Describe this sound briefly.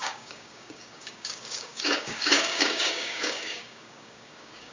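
Eating sounds: a utensil clinking and scraping against a dish.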